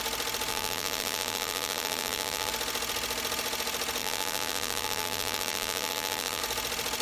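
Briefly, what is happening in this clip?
Commercial multi-needle embroidery machine stitching into a knit beanie held in its hoop.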